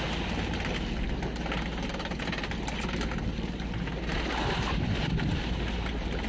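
Small fishing boat's engine running steadily with a low hum, under wind and water noise; a brief louder patch of noise comes about four and a half seconds in.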